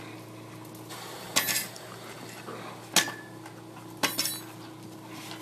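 Three short bursts of sharp clacks and clinks, some ringing briefly, as a blue-and-gold macaw bites and shoves a push broom's handle, knocking it against concrete.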